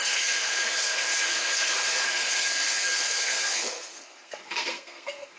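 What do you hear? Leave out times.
Kitchen sink faucet running in a steady stream while hands are rinsed.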